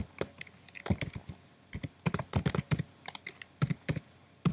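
Typing on a computer keyboard: irregular keystrokes with short pauses, and a quicker run of keys about two and a half seconds in.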